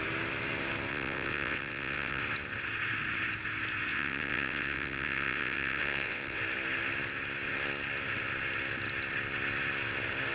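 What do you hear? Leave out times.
Single-cylinder four-stroke pit bike engine heard on board while riding, revving up and down through the gears.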